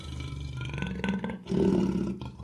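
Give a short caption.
Lion roaring.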